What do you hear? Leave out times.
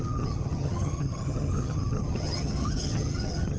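Kyosho Mini-Z RC car's small electric motor whining, its pitch rising and falling with the throttle, over a steady low rumble from the drivetrain and tyres, picked up by a camera mounted on the car itself.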